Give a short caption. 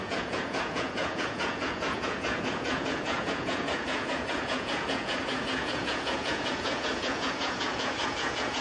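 Narrow-gauge single Fairlie steam locomotive Taliesin working a train, its exhaust chuffing in rapid, even beats that grow steadily louder as it approaches.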